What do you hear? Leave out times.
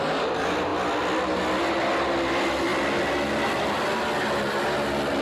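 Drag racing car's engine running loud at high revs, largely steady in pitch.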